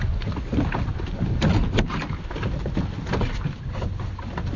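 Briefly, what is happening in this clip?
Many knocks and rustling as live mullet flop in a monofilament cast net piled on a skiff's deck, with wind on the microphone.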